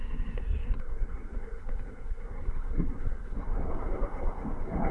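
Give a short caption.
Low room tone: a steady faint hiss with a few faint, drawn-out, indistinct sounds, the audio track of slowed-down slow-motion footage.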